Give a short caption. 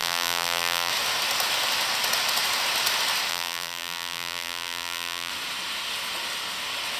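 HO scale model trains running on sectional track.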